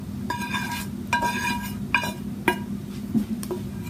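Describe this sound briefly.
A utensil scraping and knocking against a frying pan as meat sauce is served out of it.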